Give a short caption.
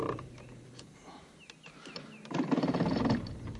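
Electric trolling motor on a small boat whirring in four surges.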